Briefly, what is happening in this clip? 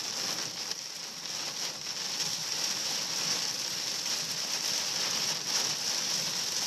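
Hail and heavy rain pelting the roof and windshield of a car, heard from inside the cabin.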